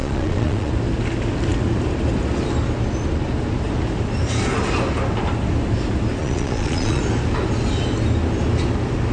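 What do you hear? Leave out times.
Passenger ferry's engines running steadily at the berth, a continuous low rumble, with a few short metallic knocks.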